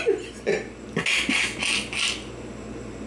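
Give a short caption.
A man laughing hard with no words.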